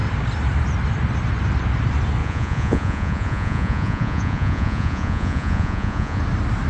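Steady wind rumbling and buffeting on the microphone outdoors.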